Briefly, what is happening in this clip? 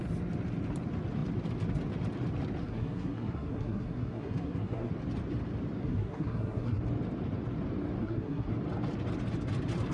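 Automatic car wash heard from inside the car: a steady low rumble of the wash equipment and water spray, with frequent spatters and slaps of water and cloth strips against the glass and body.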